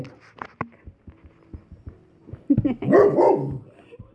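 Landseer dog barking for attention: a short bark at the start, then a louder burst of barking about three seconds in.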